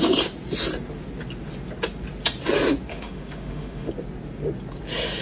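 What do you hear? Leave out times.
Close-up wet eating sounds from a person eating sauce-soaked braised pork bone: several short slurps and sucks, with small wet clicks in between.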